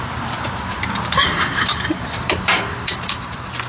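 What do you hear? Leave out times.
A glass bottle's metal cap being pried off with metal grill tongs.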